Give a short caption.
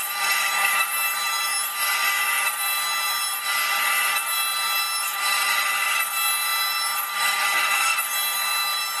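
CNC router cutting a walnut block on a 3D roughing toolpath.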